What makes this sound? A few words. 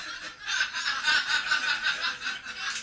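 laughter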